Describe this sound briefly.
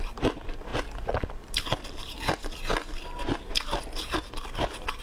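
Shaved ice being bitten and chewed close to the microphone: dense, continuous crunching and crackling of ice.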